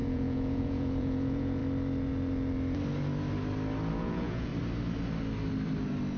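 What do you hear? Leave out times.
Aprilia Dorsoduro 750's 90-degree V-twin engine heard onboard while cruising at a steady road speed. The engine note drifts gently up and down.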